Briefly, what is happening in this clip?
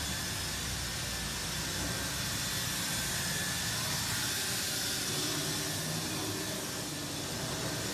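Holz-Her Cosmec Conquest 510 CNC router running: a steady machine hum with a high, even whine over it.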